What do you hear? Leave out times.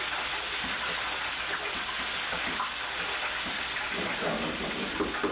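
Okra, sausage and peppers sizzling steadily in hot oil in a pot while being stirred with a wooden spoon.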